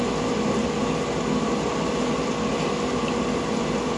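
Kitchen range hood fan running: a steady hum with a faint even hiss.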